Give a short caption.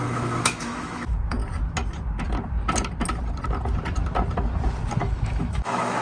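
Drill press motor running steadily as a small bit drills a pilot hole through a wooden cigar box.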